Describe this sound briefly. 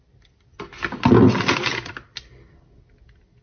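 Handling noise from small brass and steel foam-lance fittings and clear plastic parts bags.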